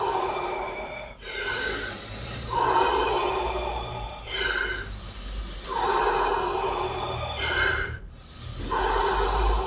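A man breathing deeply and rhythmically through the mouth in Wim Hof-style power breathing, each breath a long pull followed by a short puff, about one breath every three seconds.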